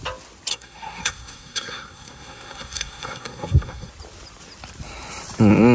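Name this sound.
tableware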